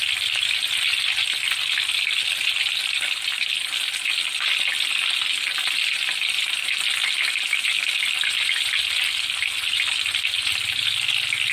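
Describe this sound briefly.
Milkfish pieces frying in hot oil in a steel wok, sizzling steadily with a dense crackle of fine pops.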